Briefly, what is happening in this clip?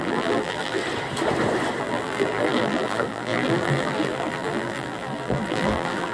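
Wind buffeting the microphone, with water sloshing against a boat hull at sea: an uneven, gusting rush that rises and falls.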